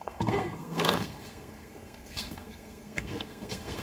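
A few faint knocks and clicks of small plastic toys and toy furniture being handled, with a brief faint voice about half a second in.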